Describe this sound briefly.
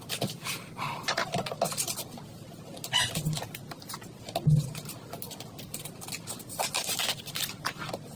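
Clear plastic binder pocket pages crinkling and rustling as photocards and paper slips are slid into the sleeves and the pages are handled, in faint, short, irregular bursts.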